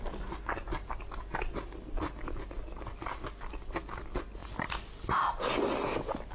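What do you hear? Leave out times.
Close-miked eating sounds of sticky braised meat being bitten and chewed: wet chewing and smacking.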